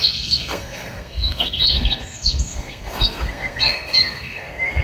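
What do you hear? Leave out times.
Birds chirping in the background.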